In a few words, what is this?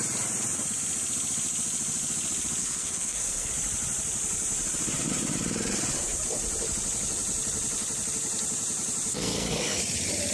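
motorcycle engine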